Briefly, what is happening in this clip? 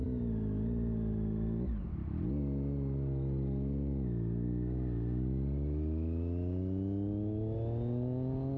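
Sport motorcycle engine under acceleration while riding. The revs climb and drop sharply at several gear changes.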